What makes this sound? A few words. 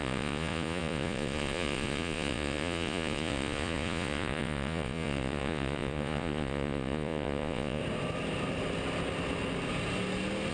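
race car engine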